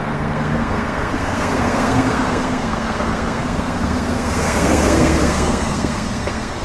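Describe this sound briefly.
Road traffic sound: vehicles passing with a low engine hum and a hiss that swells and fades several times.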